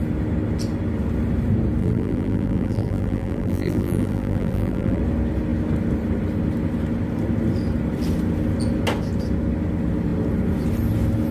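A boat's engine running steadily, an even low hum with several fixed pitches, with a sharp click about eight and a half seconds in.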